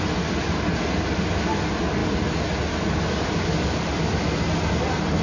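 Belt-driven corn-milling machinery running with a loud, steady mechanical noise and a low hum underneath.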